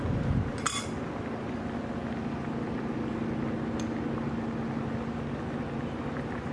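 Fish braising liquid bubbling at a gentle simmer in a clay pot over low heat, a steady bubbling hiss. Two sharp clinks of crockery come right at the start and about half a second in.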